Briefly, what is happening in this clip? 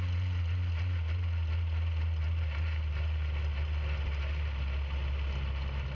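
Formula 2000 race car's four-cylinder engine running at low, steady revs, heard close from the car.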